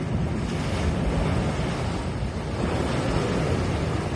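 Sea waves surging and breaking against a rock ledge, the wash swelling louder about a second in, with wind buffeting the microphone.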